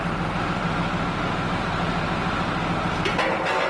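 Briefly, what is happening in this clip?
Leopard 2A4 tank's MTU MB 873 twin-turbocharged V12 diesel running steadily at idle, with a steady high whine over the deep engine note.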